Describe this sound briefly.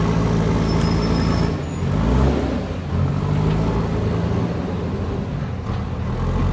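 JCB backhoe loader's diesel engine working under load as it pushes and levels dirt, the revs dropping and climbing back up several times.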